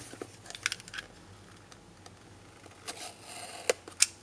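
Small cardboard processor retail box being handled and opened by hand: scattered light taps and scrapes, a short rustle about three seconds in, then a few sharp clicks near the end.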